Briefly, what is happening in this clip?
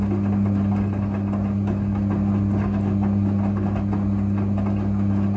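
Midea front-loading washing machine turning its drum with the wet wash load in a wash-tumble phase.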